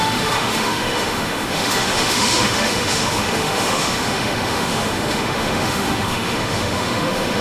Japan Präfektur ChibaMatsudoShinmatsudo, ７丁目 - Maruetsu-supermarket
this is a walk through my prefered supermarket; this was real shopping to provide you with the original sounds you may hear when go for shopping there;
北葛飾郡, 日本, 11 February 2013